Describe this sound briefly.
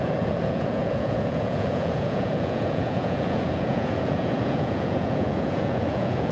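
Kansas City Southern freight locomotive's air horn sounding a chord in two long blasts.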